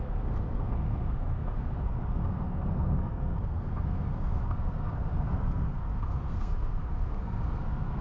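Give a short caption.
Ford F-150 Lightning electric pickup driving at highway speed with a boat trailer in tow: a steady low rumble of tyre and road noise.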